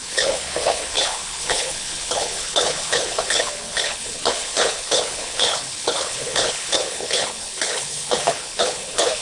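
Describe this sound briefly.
Stir-frying in a wok.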